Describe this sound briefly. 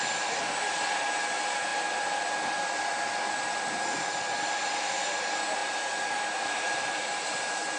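Embraer EMB-135 regional jet running on the ground.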